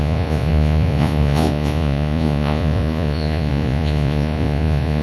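A steady low motor hum, with a few scattered light clicks as a metal spatula moves pork-skin pieces around in a pan of oil.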